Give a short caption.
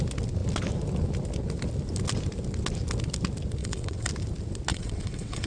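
Wood fire crackling in a fire pit: sharp pops scattered over a steady low rumble of burning.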